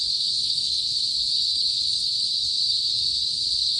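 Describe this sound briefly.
Cicadas (kuliglig) singing in the trees: one continuous, loud, high-pitched buzz that holds steady without a break.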